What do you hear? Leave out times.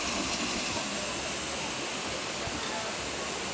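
Steady hiss of a ride-on miniature live-steam locomotive running along the track, with a few sharp clicks.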